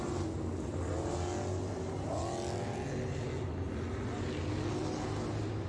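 Monster truck engines, supercharged big-block V8s, running loud across the arena, with the engine pitch climbing a couple of times near the middle as the trucks rev.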